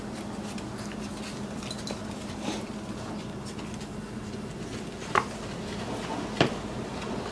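Small clicks and knocks of a clear plastic container of dog biscuits being nosed and pushed about by puppies on a tile floor, with two sharper clacks about five and six and a half seconds in.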